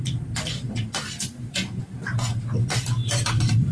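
Close-miked eating of hard, water-soaked raw rice: steel spoons clinking and scraping on stainless steel plates while the grains are chewed, heard as irregular sharp clicks and crunches over a low steady hum.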